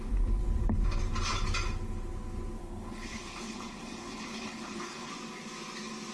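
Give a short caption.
Kitchen work sounds.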